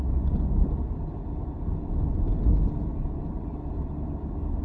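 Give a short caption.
Car driving in town, heard from inside the cabin: a steady low rumble of engine and tyres on the road.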